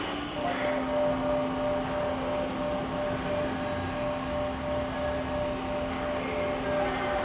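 A steady mechanical hum made of a few constant tones over a noise bed, dropping slightly in pitch about half a second in.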